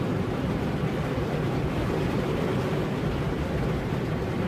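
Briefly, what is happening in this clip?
Steady rain falling, an even hiss with no distinct drops or rumbles standing out.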